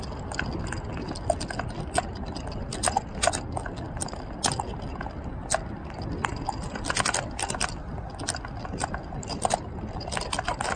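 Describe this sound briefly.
Road noise from riding along an asphalt road.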